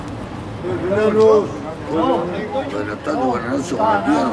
Speech > Conversation / Crowd
Conversacion borracho valparaiso
Conversation with a local drunkard at a dining hall.